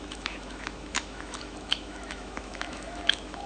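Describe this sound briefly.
A tabby kitten eating wet cat food from a plate: loud, irregular wet chewing and smacking, with sharper bites now and then.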